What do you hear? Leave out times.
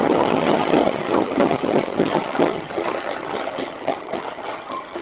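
A DART electric multiple unit train running past through the station, its wheels clattering over rail joints and points. The sound builds up, is loudest for about a quarter of a minute.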